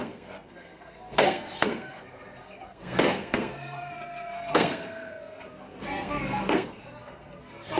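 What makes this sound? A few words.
fireworks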